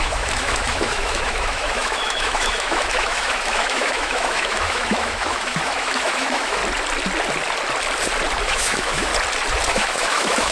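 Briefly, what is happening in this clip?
A small brook running: a steady rush of flowing water, with a few light clicks through it.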